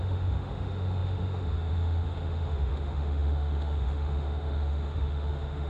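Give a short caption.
A steady low hum of workshop background noise.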